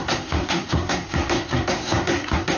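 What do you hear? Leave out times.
Red potato sliced on a plastic mandoline slicer.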